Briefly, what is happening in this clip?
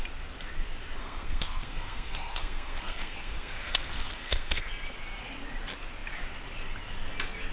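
Metal garlic press clicking and clacking as peeled garlic cloves are loaded and squeezed through into a glass bowl, in scattered sharp clicks, a few of them loud. Birds chirp faintly in the background.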